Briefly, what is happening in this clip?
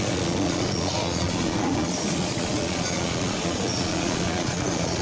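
Steady machinery noise of a compressor production line, with occasional small metallic clinks.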